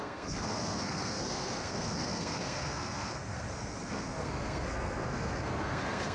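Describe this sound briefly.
Loud, steady wind rushing over a camera microphone in wingsuit flight.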